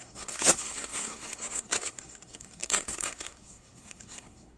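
Crinkling of a plastic-wrapped medical mask pushed into a backpack pocket, with rustling as a hand rummages in the pocket. It comes in irregular bursts and dies away after about three and a half seconds.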